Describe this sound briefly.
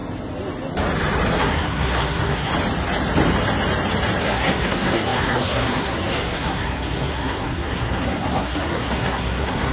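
A long, loud hissing from the glass-sided car-delivery truck.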